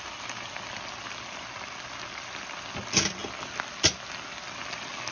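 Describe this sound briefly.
Chicken pieces sizzling in hot oil in a stainless steel frying pan, a steady hiss. Sharp clinks of a cooking utensil against the pan come in a few short clusters.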